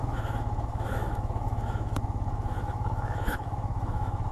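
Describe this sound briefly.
Motorcycle engine running at low speed while riding down a rough dirt track.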